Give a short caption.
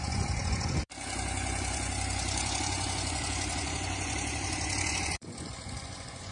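Ursus C-360 3P tractor's three-cylinder diesel engine running steadily under light load.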